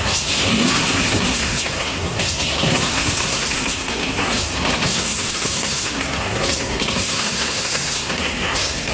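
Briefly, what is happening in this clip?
Rotary stand-up pouch packing machine running.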